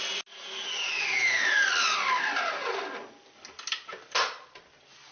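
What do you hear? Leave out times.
Kenmore Elite Ovation stand mixer motor running steadily while creaming butter and sugar.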